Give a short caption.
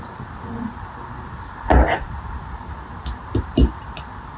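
Gel water beads being handled with a thin hand tool over a plastic tray.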